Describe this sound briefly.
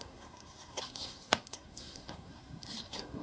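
A dried egg-white and paper-napkin face mask being peeled off the skin: faint, scattered crackling and tearing of the stiffened napkin, with a few slightly louder tears.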